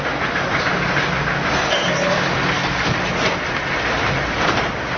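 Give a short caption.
Industrial machinery running steadily: a low hum and hiss with scattered light clicks and a faint high whine, from an automated bag-stacking line at work.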